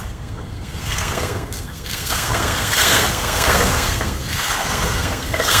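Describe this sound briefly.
Water sloshing and splashing in a metal stock tank as a tiger settles down into it, coming in several surges as the water washes over the rim. A low rumble of wind on the microphone runs underneath.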